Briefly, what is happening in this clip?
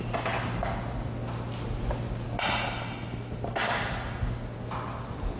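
Scattered sharp metal clicks and clinks, some with a short ring, as the four bolts are pulled out of an E/One grinder pump's top housing and handled.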